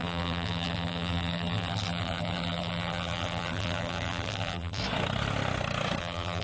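Steady low engine running sound of a miniature toy tractor as it drives along pulling its trailer, with a brief dip about four and a half seconds in.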